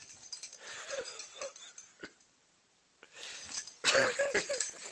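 A bulldog's noisy breathing and short whimpers in two bouts, the louder one about four seconds in, as it balks at going down steps.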